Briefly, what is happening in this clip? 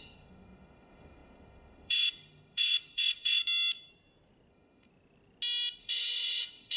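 Buzzy beeps from a homemade Morse code practice oscillator's speaker, keyed by hand on a microswitch in groups of short and long tones. The later groups are sent at a lower pitch than the first.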